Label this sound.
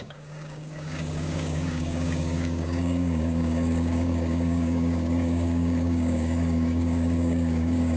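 motor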